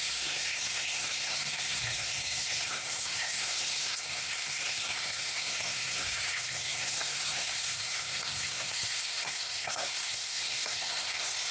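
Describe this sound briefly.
Chela fish pieces sizzling as they fry in hot mustard oil in a metal kadai, with a metal spatula scraping and tapping against the pan now and then as the pieces are turned over.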